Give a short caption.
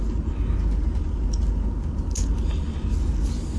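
Steady low rumble of a ship underway, with a few faint clicks as plastic model parts are handled and fitted together.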